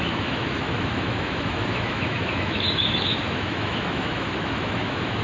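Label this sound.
ambience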